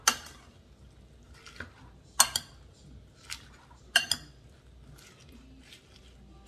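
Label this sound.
spoon and bowl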